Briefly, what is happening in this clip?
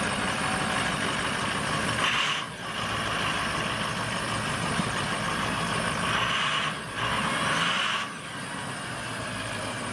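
Diesel engine of a medium-duty flatbed truck running continuously, an International VT365 6.0 L V8.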